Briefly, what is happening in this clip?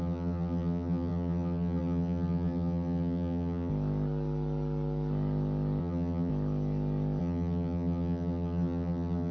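Steady electrical mains hum with a buzzy row of overtones.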